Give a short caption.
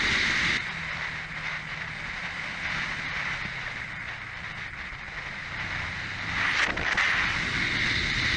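Kawasaki Ninja motorcycle engine heard from an onboard camera with heavy wind on the microphone, ridden on a race track.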